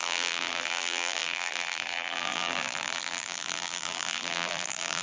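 Mega truck engines running loud and revving, the pitch rising and falling again and again.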